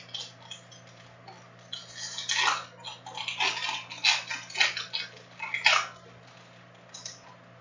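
Foil wrapper of a 2006 Panini World Cup trading-card pack being torn open and crinkled by hand: a run of sharp crackles that dies away about five and a half seconds in.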